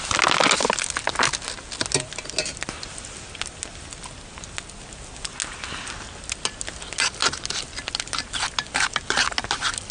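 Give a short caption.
Wood campfire crackling with scattered sharp pops.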